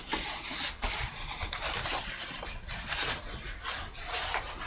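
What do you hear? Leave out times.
A rolled diamond-painting canvas being unrolled and handled: its paper and plastic sheet rustles and crackles irregularly.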